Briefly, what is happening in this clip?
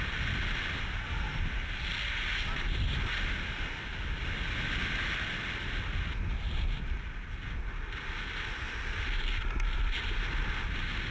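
Airflow buffeting the microphone of a camera on a paraglider in flight: a steady rushing hiss over a gusty low rumble.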